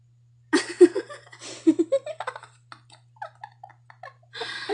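Two women laughing and giggling in short bursts, starting about a second in.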